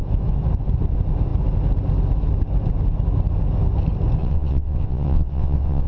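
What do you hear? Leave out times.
Jeep Wrangler driving along a paved road: a steady, even rumble of wind buffeting the microphone mixed with road and engine noise.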